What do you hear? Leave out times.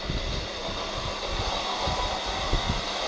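SUV driving over a rough dirt track: engine running under a dense, uneven rumbling noise.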